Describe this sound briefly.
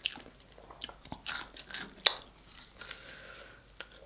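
Close-miked mouth sounds of eating: biting and chewing barbecue-sauced meat off a bone, with irregular wet clicks and smacks.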